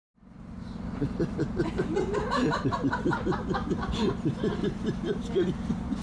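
After a short stretch of silence, a person laughs in quick repeated bursts over a steady low drone from the train.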